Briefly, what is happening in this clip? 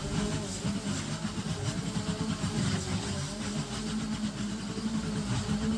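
Small petrol engine on garden power equipment running continuously at working speed, its pitch wavering slightly as the load changes.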